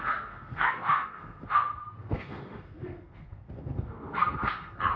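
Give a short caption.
Standard poodle puppies yipping and barking in play.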